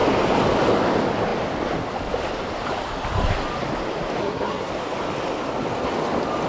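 Sea waves washing around the concrete tetrapods of a breakwater, with wind on the microphone. A single brief knock sounds a little over three seconds in.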